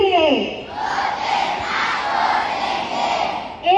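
A large crowd of schoolchildren recites a line of a Hindi poem in unison, repeating it after the leader. Their many voices blend into one dense wash that lasts about three seconds. Just before, a woman's voice ends a line, falling in pitch, and she starts speaking again at the very end.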